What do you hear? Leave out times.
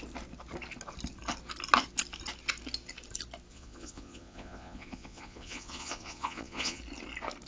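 Close-miked chewing and wet mouth sounds of a person eating spoonfuls of rice mixed with spicy marinated crab seasoning (yangnyeom-gejang), full of small sharp clicks and smacks. A plastic spoon scrapes and taps the rice bowl between mouthfuls.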